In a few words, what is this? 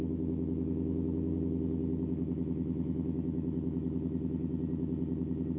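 truck exhaust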